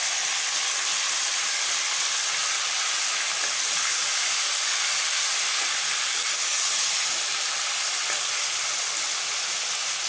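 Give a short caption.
Chicken pieces sizzling steadily as they fry in hot oil in a nonstick kadai, cooking in the oil alone with no water added.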